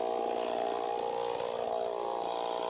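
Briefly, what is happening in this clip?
Ported Stihl 026 two-stroke chainsaw running at full throttle.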